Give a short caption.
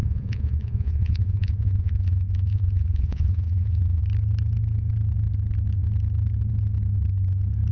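Off-road vehicle's engine running at a steady low drone while driving over a muddy dirt track, with scattered small ticks over it.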